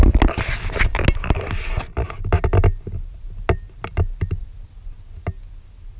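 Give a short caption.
Handling noise on a handheld camera's microphone while walking: bursts of scraping and rustling over a low rumble.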